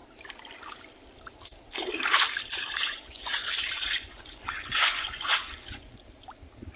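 Shallow floodwater sloshing and splashing around a conical bamboo fish trap as it is worked and lifted, with water trickling off it. Sharp splashes come a little before two seconds in and twice around five seconds.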